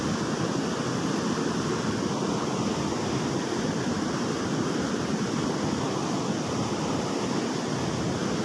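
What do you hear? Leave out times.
Fast-flowing river water rushing steadily.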